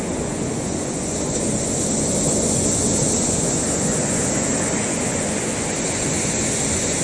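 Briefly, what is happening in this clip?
Steady wind and water noise off choppy open water: an even, low hiss with no bird calls standing out.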